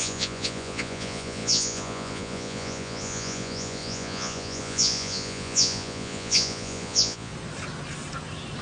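A bird calling with short, high, falling chirps: a quick run of about eight notes, then four louder chirps spaced under a second apart, over faint outdoor background noise.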